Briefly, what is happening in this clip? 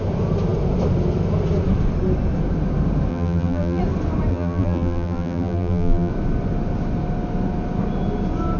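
Interior ride noise of an Otokar Kent C city bus on the move.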